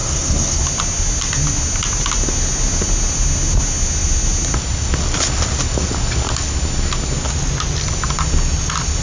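3x3 Rubik's cube being turned by hand: faint, irregular plastic clicks as its layers are twisted, with one louder knock about three and a half seconds in.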